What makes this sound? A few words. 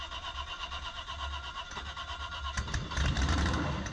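boat engine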